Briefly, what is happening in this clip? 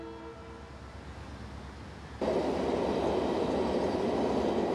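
Approaching Florida East Coast Railway diesel locomotive sounding its multi-note air horn in seven blasts, long and short, the last four in the long-long-short-long grade-crossing pattern.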